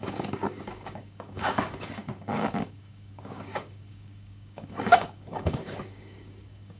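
Hands handling and turning a cardboard phone box, fingers rubbing and scraping on the cardboard in short irregular bursts, with a sharp tap about five seconds in. A faint steady hum lies underneath.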